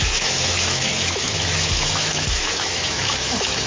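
Marinated boal (wallago catfish) pieces shallow-frying in hot mustard oil in a kadai: a steady sizzle with a few faint ticks.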